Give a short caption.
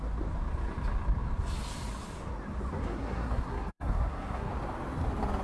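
Bus diesel engines running at a stop.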